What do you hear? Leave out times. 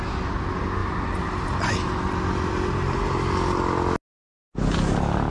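Engine of a motor vehicle running steadily, its pitch slowly rising and falling.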